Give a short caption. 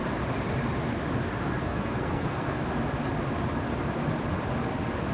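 N700 series shinkansen train pulling slowly out of the platform, its running noise steady throughout.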